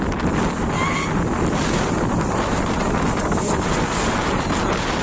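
Steady wind buffeting the microphone, over choppy floodwater lapping at the edge of an overflowing lake.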